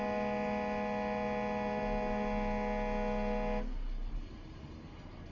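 A vehicle horn held in one long, steady, loud blast that stops about four seconds in, followed by steady road noise.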